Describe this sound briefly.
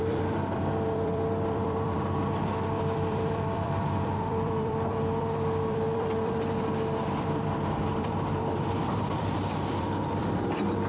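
Hitachi amphibious excavator's diesel engine and hydraulics running steadily under digging load, heard from the cab, with a steady whine that drops out and comes back several times as the arm works.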